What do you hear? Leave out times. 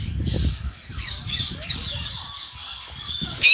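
Parrots squawking again and again in short, harsh calls.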